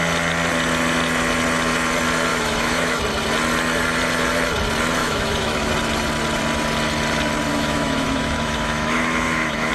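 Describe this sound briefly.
Quad bike engine running close by, its note rising and falling several times as the bike speeds up and slows.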